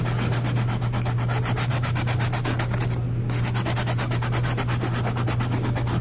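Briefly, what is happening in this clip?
Orange coloured pencil scratching rapidly back and forth on colouring-book paper, shading in a flower petal, over a steady low hum.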